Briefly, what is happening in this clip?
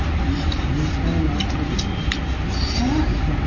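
Scattered small clicks and snaps of fingers picking meat from a cooked goat head's bones and of chewing, over a steady low hum.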